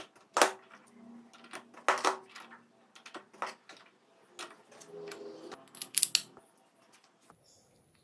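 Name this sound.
clutch plates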